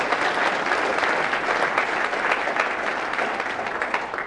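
Audience applauding, a dense, steady patter of many hands clapping that thins out near the end.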